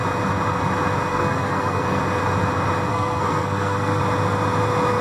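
Small Cessna's piston engine and propeller droning steadily at reduced approach power, heard inside the cockpit, with a thin steady tone over it and a slight swell in the drone near the end.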